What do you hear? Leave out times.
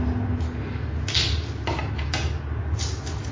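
Garlic cloves crushed under the flat of a kitchen knife on a countertop and their papery skins peeled off by hand. A few sharp clicks and crackles.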